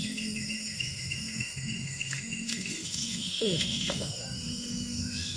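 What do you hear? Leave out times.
Insects chirring steadily and high-pitched around a pond.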